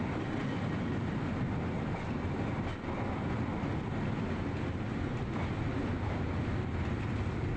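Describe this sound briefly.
Small rail car running along railway tracks inside a tunnel: a steady rumble of wheels on rails.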